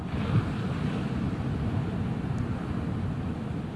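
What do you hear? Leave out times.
Ocean surf: waves breaking and whitewater rushing in a steady low wash.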